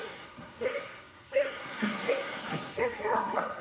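A dog giving a series of short, high yips and whines, coming faster toward the end.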